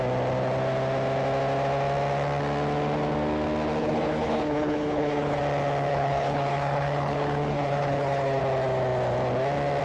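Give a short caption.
Benelli TNT 125's single-cylinder 125 cc four-stroke engine and exhaust heard from onboard while riding, the engine note rising and falling with the throttle through the bends.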